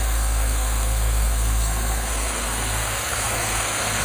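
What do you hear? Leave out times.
Peddinghaus ABCM-1250 beam coper's cutting torch burning through a steel channel: a steady hiss over a low machine rumble that swells and dips.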